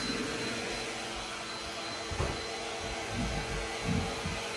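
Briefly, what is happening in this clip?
Shark DuoClean upright vacuum cleaner running steadily with a constant motor whine as it is pushed across the floor, first over carpet and later over hardwood.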